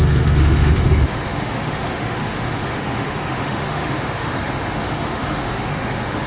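Low rumble from inside a moving road vehicle, cut off abruptly about a second in; then a steady, even hiss.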